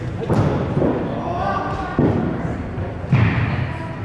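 Three sharp knocks of cricket balls being hit and landing, echoing in a large indoor sports hall, the last the loudest, over faint background voices.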